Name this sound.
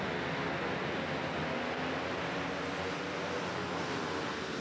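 dirt bike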